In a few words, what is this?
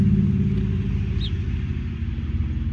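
engine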